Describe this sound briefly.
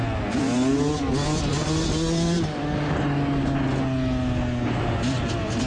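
Yamaha YZ250 two-stroke dirt bike engine running under way.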